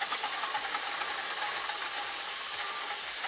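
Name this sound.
steam locomotive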